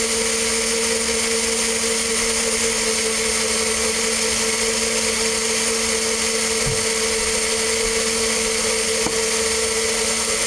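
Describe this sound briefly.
Single-serve personal blender running steadily at an even pitch, blending a liquid fruit smoothie.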